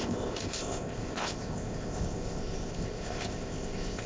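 Handling noise close to a body-worn camera: rustling and a few sharp clicks as objects are picked up and moved, over a steady background hiss.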